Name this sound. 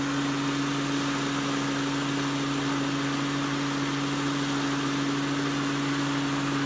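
lawn mower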